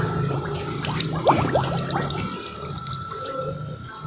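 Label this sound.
water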